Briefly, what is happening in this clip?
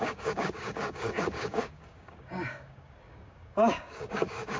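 Small hand saw cutting through a dry dead log in quick back-and-forth strokes, with a few pauses. Later come several sharp cracks of the dry wood as the partly cut log is bent.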